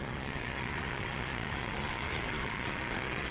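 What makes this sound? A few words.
truck engine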